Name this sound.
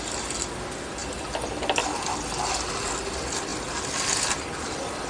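pouring water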